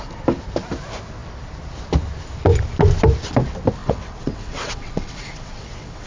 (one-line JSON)
{"title": "munich - playground01", "date": "2010-11-17 13:30:00", "description": "playground sounds, munich, lela", "latitude": "48.16", "longitude": "11.58", "altitude": "517", "timezone": "Europe/Berlin"}